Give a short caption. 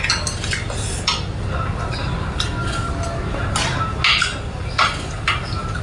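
Metal spoon and chopsticks clicking against a stainless steel meal tray as food is picked up and eaten, with soft mouth sounds between the scattered clicks.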